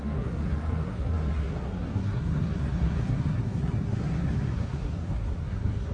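Steady street ambience: a low rumble of traffic with a hiss over it.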